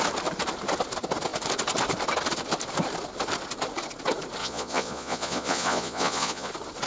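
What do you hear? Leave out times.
Deer hide being pulled off a hanging carcass by hand.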